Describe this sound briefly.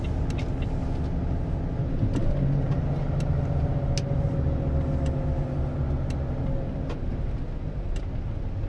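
Inside the cab of a Volvo truck on the move: steady diesel engine and road rumble.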